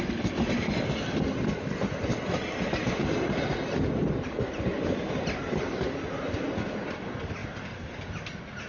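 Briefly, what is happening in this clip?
Passenger coaches of a departing express train rolling past, their wheels clicking over rail joints in a dense steady rhythm.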